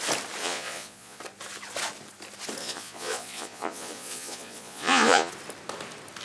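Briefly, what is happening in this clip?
Cloth rustling as clothes are handled and packed into a travel bag.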